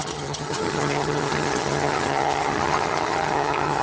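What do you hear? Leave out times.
Kirovets K-700 tractor's diesel engine running steadily under load, heard from inside the cab, with scattered crackling and snapping of brush and branches being pushed over.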